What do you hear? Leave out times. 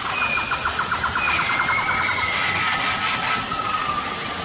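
Outdoor nature ambience.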